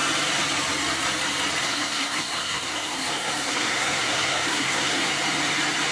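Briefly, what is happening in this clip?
Band sawmill running, its blade sawing slabs from a black acacia log, a steady machine noise throughout.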